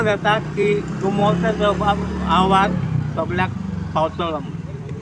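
A man speaking, over the low hum of a passing motor vehicle that builds in the middle and fades near the end.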